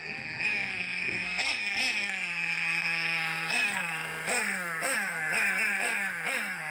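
Novarossi 2.5 nitro engine of a Losi LST RC monster truck idling with a high, buzzing note, blipped up in short throttle stabs that come quicker and more often in the second half. A sharp rev rise comes right at the end as it pulls away.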